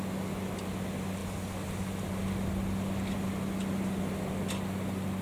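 A fishing trawler's engine giving a steady low drone across the water, over a rushing background of wind and sea. A few sharp faint clicks come near the end.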